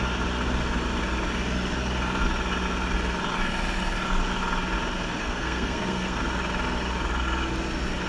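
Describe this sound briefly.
Kawasaki JS550 jetski's two-stroke twin engine running steadily under way, with the rush of water spray off the hull.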